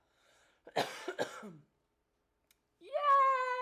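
A woman coughs in a short fit about a second in, then lets out one long, drawn-out cheer of "yay!" near the end, its pitch dropping as it trails off.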